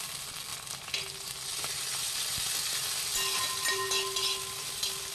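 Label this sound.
frying food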